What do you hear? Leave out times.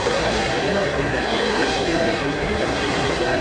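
Freight train's railcars rolling past with steady wheel-on-rail noise, and high-pitched wheel squeals at several pitches that come and go.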